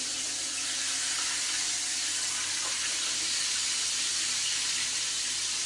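Breaded chicken fried steak sizzling steadily in hot oil in a skillet.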